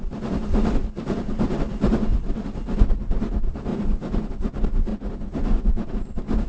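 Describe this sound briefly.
Southern Railway S15 class 4-6-0 steam locomotive 506 working hard up a steep gradient, its two-cylinder exhaust beating continuously over the rumble and clatter of the train on the rails, heard from the leading carriage.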